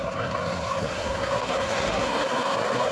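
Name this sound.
RC boat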